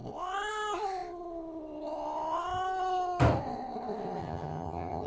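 Domestic cat giving one long, drawn-out meow that lasts about three seconds and bends up and down in pitch. About three seconds in comes a sudden sharp thump, followed by a low, rough, noisy sound.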